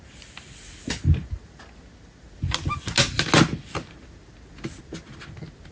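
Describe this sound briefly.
Hands handling photocards and a plastic CD jewel case: light rustling and tapping of cards and plastic.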